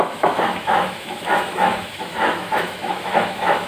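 Wooden spatula stirring chicken liver and gizzard fry in a frying pan, with soft scraping strokes about twice a second over the sizzle of the thick masala.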